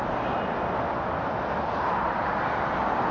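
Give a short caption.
Steady noise of heavy motorway traffic: lorries and cars passing at speed, mostly tyre noise on the road surface.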